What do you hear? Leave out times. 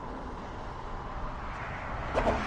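Road traffic passing close by on a highway bridge.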